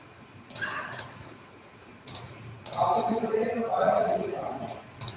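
Scattered sharp clicks of a laptop being worked, about seven spread over the few seconds, with a faint, muffled voice in the middle.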